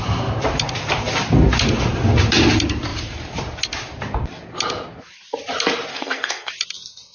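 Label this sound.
clock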